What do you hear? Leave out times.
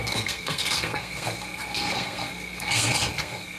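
Small metal clicks and rubbing as a carburetor is shifted on its gasket on the fuel tank and its mounting screws are lined up by hand.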